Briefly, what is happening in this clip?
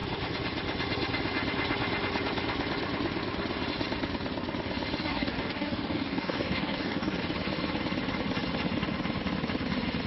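Kaman K-MAX helicopter in flight: the intermeshing twin rotors beat rapidly and steadily over the run of its turbine engine.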